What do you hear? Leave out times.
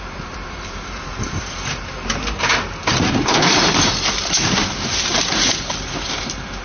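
A junked car tumbling down a slope, crashing into the ground again and again.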